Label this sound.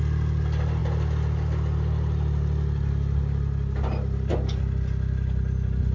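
utility vehicle engine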